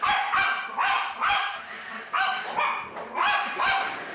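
A jug (pug–Jack Russell cross) puppy barking repeatedly, about nine high barks, mostly in quick pairs.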